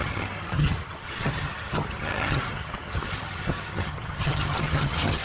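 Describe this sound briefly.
Footsteps crunching on a rocky, leaf-covered trail.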